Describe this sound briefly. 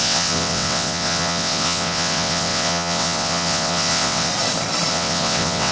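Steady sizzling hiss of a chicken liver and gizzard stew with potatoes, carrots and bell pepper cooking in tomato sauce in a metal pot.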